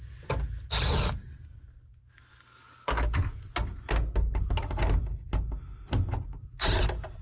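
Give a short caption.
Milwaukee M12 Surge hydraulic impact driver running on the screws of a condensate pump, in two spells of short trigger pulls.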